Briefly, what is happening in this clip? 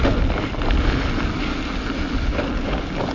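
Transition Patrol mountain bike being ridden along a dirt trail, heard from a camera on the rider: wind buffeting the microphone over tyres rolling on dirt and pine needles. The frame and chain rattle, and there are sharp knocks over bumps.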